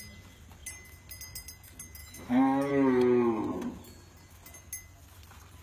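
Zebu bull mooing once: one loud, low call of about a second and a half, starting about two and a half seconds in, its pitch arching slightly up and then falling away.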